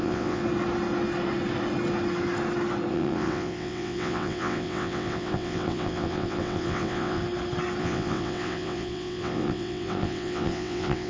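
DeWalt cordless wet/dry vacuum starting up and running steadily, sucking concrete dust out of a freshly drilled anchor hole through its hose nozzle.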